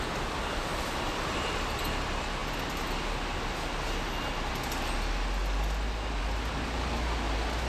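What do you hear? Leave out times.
City street traffic: vehicles running past in a steady wash of road noise.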